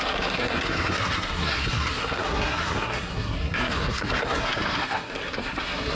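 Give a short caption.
Wind rushing over the microphone and mountain bike tyres rolling over a dirt singletrack, with rattles and knocks from the bike over the rough ground. The loudness dips and surges as the speed changes.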